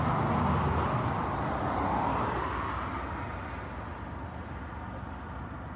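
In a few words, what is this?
vehicle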